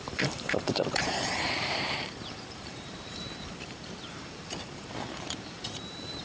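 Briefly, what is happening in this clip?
A few sharp clicks.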